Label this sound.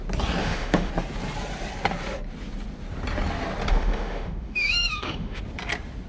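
hatch door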